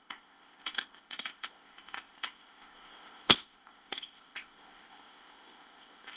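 Steel open-end wrench clinking against a bolt head and the aluminium outboard housing as a mounting bolt is turned in short strokes: about a dozen sharp metallic clicks at uneven intervals, the loudest about three and a half seconds in.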